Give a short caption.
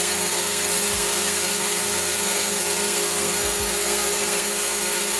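Quadcopter drone's four propellers starting up.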